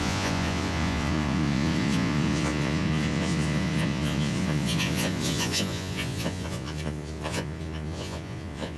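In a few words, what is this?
ice skates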